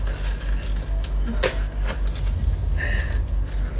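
Spring green leaves being torn off their stalks by hand: crisp rustling and tearing, with one sharp snap about one and a half seconds in.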